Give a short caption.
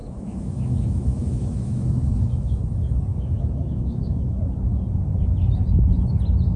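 Wind gusting on the microphone in irregular low buffets, with small birds chirping now and then.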